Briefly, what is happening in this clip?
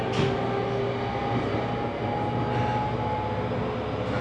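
Running noise of a JR Kyushu 813 series electric train, heard inside the passenger car.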